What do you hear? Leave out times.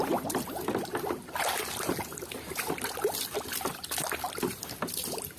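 Water sloshing and splashing in a plastic tub as a hand swishes a plastic toy elephant back and forth to wash green mud off it, with many small irregular splashes.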